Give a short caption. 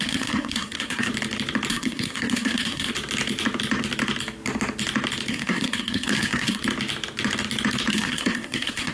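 Continuous typing on a custom Quantrik QXP mechanical keyboard fitted with lubed vintage Cherry MX Black linear switches, a polypropylene plate and GMK keycaps. The keystrokes run densely, with a few short pauses.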